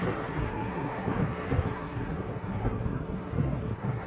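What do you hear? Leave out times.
Wind buffeting the microphone of a moving action camera, mixed with the steady noise of traffic on the adjacent road, which swells and fades as vehicles pass.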